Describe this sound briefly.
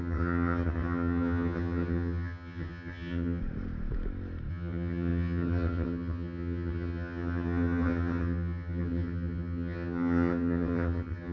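Off-road dirt bike engine revving up and down repeatedly as it is ridden hard along a twisty trail, with the bike's chassis clattering and scraping over rough ground.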